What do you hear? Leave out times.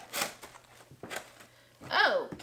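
Honeycomb kraft paper wrap and tissue paper crinkling and rustling as they are pressed and tucked around boxed soap bars in a cardboard shipping box, in irregular bursts with louder crackles now and then.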